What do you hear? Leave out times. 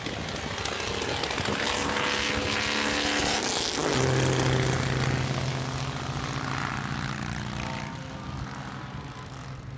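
Vintage racing car engines going past on the circuit.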